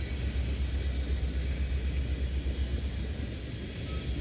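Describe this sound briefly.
Lake State Railway freight train with two diesel locomotives passing: a steady low rumble of engines and wheels on rail.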